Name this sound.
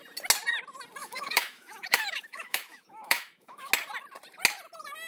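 hammer on rail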